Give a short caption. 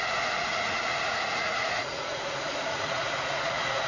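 Electric commuter trains passing close by, a 205 series among them.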